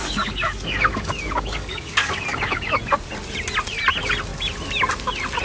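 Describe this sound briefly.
A flock of young chickens clucking and calling together, a dense stream of short, high, overlapping chirps.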